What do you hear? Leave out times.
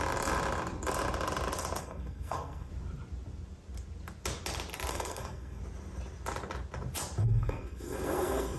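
Scissors cutting and a cardboard keyboard box being opened by hand.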